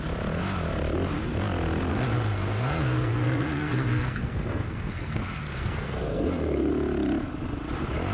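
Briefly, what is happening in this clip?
Motocross dirt bike engines racing, revving up and down.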